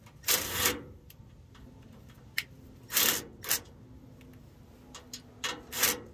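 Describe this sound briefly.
Milwaukee cordless impact driver with a 10 mm socket hammering a bolt on a van's frame rail.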